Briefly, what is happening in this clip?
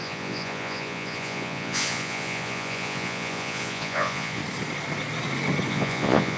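Fire engines rolling slowly past, their diesel engines running.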